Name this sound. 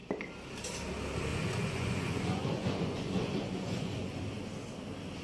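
crankshaft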